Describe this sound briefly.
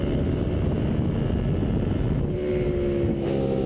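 Yamaha YFZ450 quad's single-cylinder four-stroke engine pulling hard in a drag race, with several upshifts that each drop its pitch.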